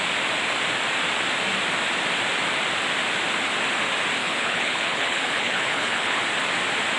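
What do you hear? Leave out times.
Heavy rain falling steadily on roofs and trees, a constant even hiss that does not let up.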